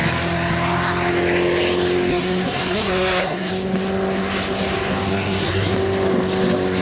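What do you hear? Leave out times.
Jet sprint boat engine running hard at high revs.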